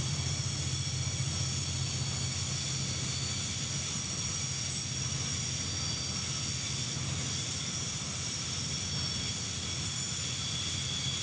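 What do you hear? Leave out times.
Two KiwiRail diesel-electric locomotives, DX and DFT class, run past hauling a train of milk tank wagons.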